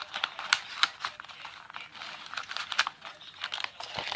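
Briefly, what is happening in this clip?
Packaging crinkling and rustling as it is handled, with many small irregular clicks and crackles.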